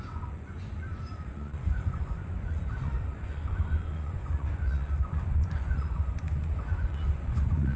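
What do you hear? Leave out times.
Crows cawing over and over in the background.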